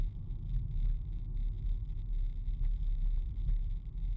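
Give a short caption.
Car cabin noise while driving steadily: a continuous low rumble of engine and tyres on the road surface.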